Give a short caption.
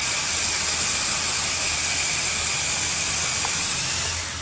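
Electric drive motors and gearbox of a small remote-control rock-crawler toy car whining as it drives.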